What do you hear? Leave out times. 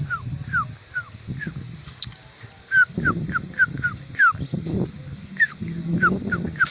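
A bird calling in quick series of about four short, down-slurred notes, over a steady high insect drone. Low rumbling noise comes and goes.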